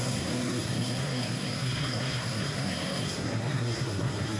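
Competition pulling tractor's engine running loud and steady with a high whine, which starts to fall in pitch near the end.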